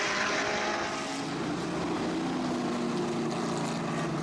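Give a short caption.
Historic racing car engines at full throttle on track, several cars in turn, each climbing in pitch as it accelerates and dropping at each gear change.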